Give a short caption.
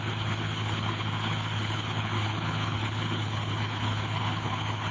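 Versatile 435 four-wheel-drive tractor's Cummins diesel engine running steadily under load, pulling a soil finisher through tilled ground, a deep even drone that grows gradually louder as the tractor comes closer.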